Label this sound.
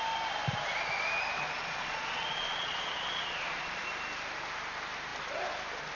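crowd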